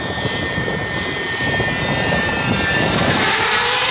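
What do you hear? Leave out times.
Radio-controlled Raptor model helicopter in flight, its engine and rotor blades giving a steady high-pitched drone.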